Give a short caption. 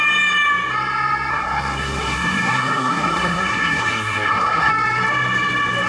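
Police car two-tone siren, switching back and forth between two pitches.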